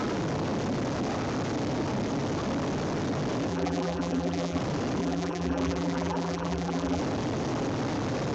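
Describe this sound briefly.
Fireworks finale barrage: many bursts and crackles going off so close together that they merge into one steady, loud rush of noise, with no single bang standing out.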